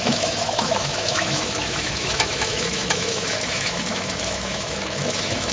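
Beaten eggs sizzling steadily on a hot flat griddle pan, with many small crackles, as more egg is poured on and spread with a knife.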